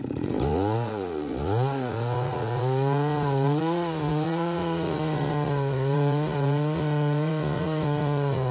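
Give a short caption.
Two-stroke chainsaw run at full throttle while cutting wood, in three long cuts.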